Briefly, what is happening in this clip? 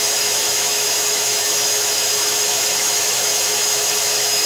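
K-40 laser cutter's exhaust blower and air-assist pump running: a loud, unchanging rushing hum with a steady high whine.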